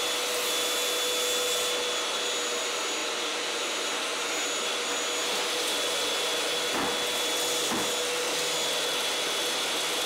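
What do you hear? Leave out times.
Canister vacuum cleaner running steadily with a motor whine, its nozzle being pushed over carpet.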